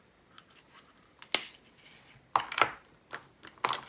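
A few sharp, light plastic clicks and rustles: diamond painting drill containers and bags being handled as the next colour of drills is got out. The loudest click comes about one and a half seconds in, with smaller clusters of clicks near the end.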